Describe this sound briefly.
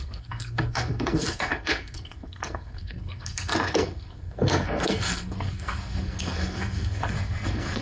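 Close-miked eating sounds: chewing, lip smacks and crunching from a meal of boiled crawfish and fried chicken wings, coming as irregular sharp clicks and crackles.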